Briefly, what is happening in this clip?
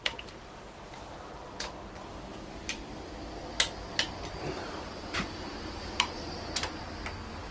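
Ratchet torque wrench clicking in sharp, irregularly spaced ticks, some in quick pairs, as the crankcase bolts of a Triumph Trident T150V engine are pulled up to 12 foot-pounds one after another.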